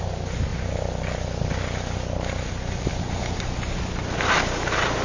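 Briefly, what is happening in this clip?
Skis sliding and scraping over packed snow.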